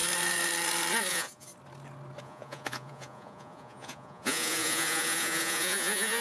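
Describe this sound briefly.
Small O.S. nitro engine of an RC monster truck being started: a run of short clicks.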